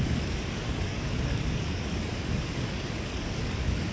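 Thunder rumbling low over a steady hiss of rain, the rumble swelling again near the end.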